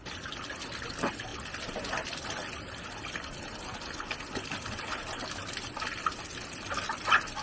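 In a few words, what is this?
water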